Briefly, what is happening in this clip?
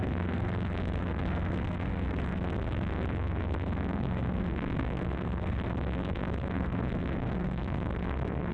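Light helicopter's engine and rotor running at takeoff power, heard loud and steady from inside the cockpit as it lifts off and climbs.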